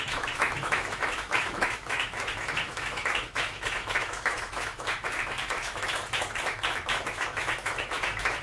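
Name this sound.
applause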